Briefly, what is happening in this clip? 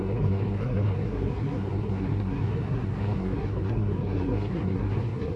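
Engine of a yellow work vehicle running steadily as it drives, heard from inside its cab as a constant low drone.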